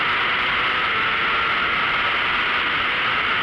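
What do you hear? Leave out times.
Onboard sound of a 600cc racing motorcycle at speed: heavy, steady wind rush over the camera, with the engine running hard underneath, its pitch climbing and dropping as the rider accelerates, shifts and brakes.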